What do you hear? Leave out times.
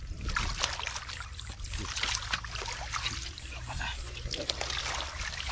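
Hands groping and splashing in shallow muddy water, with many small irregular splashes and trickles, over a steady low rumble.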